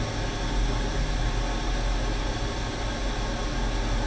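Steady low hum and hiss of room noise, with no distinct events.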